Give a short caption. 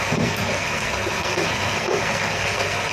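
Chopped spring onions and spices frying in oil in a kadhai: a steady sizzle, with a few short clicks.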